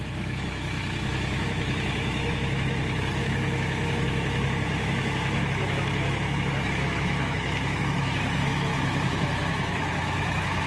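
Sonalika tractor's diesel engine running steadily as it pulls a loaded trailer of sand, growing a little louder as it approaches.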